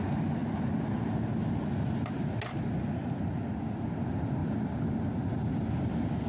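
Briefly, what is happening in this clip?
Steady, loud roar of strong onshore wind and rough surf on an open beach, with a few faint clicks scattered through it.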